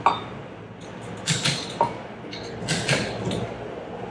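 Click-type torque wrench working the air-chamber bolts of a Wilden 2-inch bolted metal AODD pump, giving a handful of sharp metallic clicks at irregular intervals as the bolts are brought to their set torque of 14 foot-pounds.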